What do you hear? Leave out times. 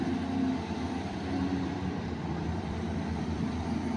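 Zoomlion ZE550EK-10 large crawler excavator's diesel engine running steadily under load while it digs, its note stepping up and down as the boom and bucket work.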